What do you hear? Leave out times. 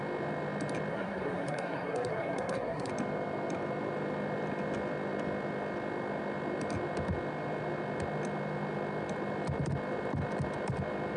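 ASUS X543UA laptop's cooling fan running steadily with a hum and several whining tones, a noise likened to a jet engine on a laptop described as broken down. Irregular sharp clicks come over it in clusters.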